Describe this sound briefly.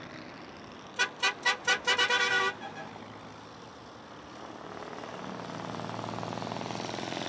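A car horn tooting in a quick run of about seven short honks, the last one held a little longer, over steady traffic noise.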